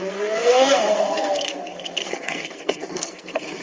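A faint motor vehicle engine rising in pitch as it speeds up over about a second, then evening out and fading away.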